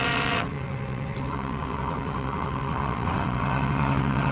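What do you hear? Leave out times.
IMT 3820 hydraulic crane on a Ram 5500 service truck being worked, with a steady mechanical hum and whine from its hydraulic drive.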